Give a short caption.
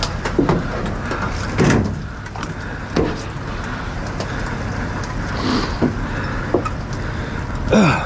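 Scattered metal and wood knocks and clunks from handling a pickup truck's tailgate and wooden stake rails.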